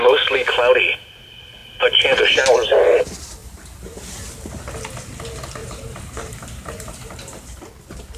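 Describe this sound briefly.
Weather radio broadcast: a voice reading a weather forecast through a small radio's speaker, thin and narrow-sounding, in phrases with short pauses.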